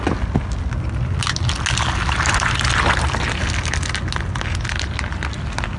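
Car tyre rolling over and crushing plastic bottles and plastic bags of water beads: plastic crackling and crinkling in scattered sharp clicks, thickest about a second in, over a low steady rumble.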